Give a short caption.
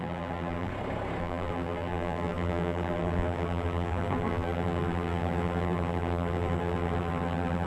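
Farm tractor's diesel engine running steadily as it drives.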